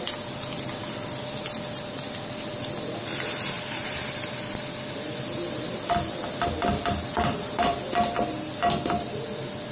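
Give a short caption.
Hot oil tempering of curry leaves, green chillies and mustard seeds, with a steady sizzling hiss.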